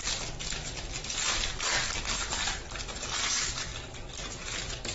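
Foil wrapper of an Upper Deck trading-card pack being torn open and crumpled by hand, crinkling in irregular bursts, loudest about two seconds in.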